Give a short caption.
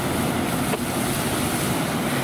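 A fire hose stream rushes steadily onto a burnt-out car wreck, over the steady drone of a fire engine running its pump.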